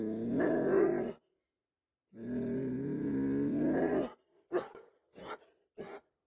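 Doberman pinscher giving two long, wavering, growl-like vocalizations of a second or two each, then three short barks.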